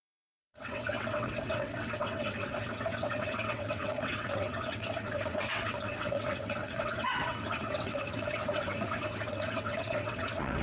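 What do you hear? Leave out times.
Small decorative waterfall fountain: a thin stream of water splashing steadily into a glass fish tank over a low steady hum.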